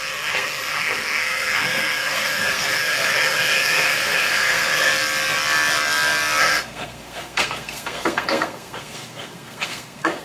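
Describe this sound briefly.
Electric dog-grooming clippers running steadily as they clip a dog's coat.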